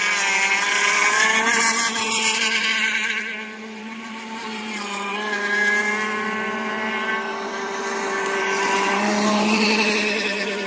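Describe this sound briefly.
Engines of radio-controlled racing boats running at speed, several at once. Their pitch keeps rising and falling as the boats pass and turn.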